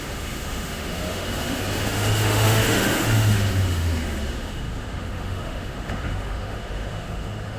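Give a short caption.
A motor vehicle driving past close by.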